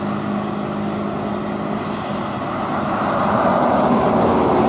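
Mercedes-Benz coach bus driving past close by: its engine and tyre noise build and grow louder over the last couple of seconds as it reaches the camera.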